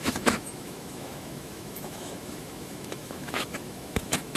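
A dog scuffling on a tile floor close to the microphone: a couple of scratchy rustles, a quiet stretch, then a cluster of sharp clicks and scrapes near the end.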